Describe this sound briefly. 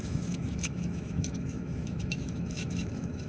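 Rope being untied from an outboard motor's lower unit, with small clinks and knocks of metal over a steady low hum.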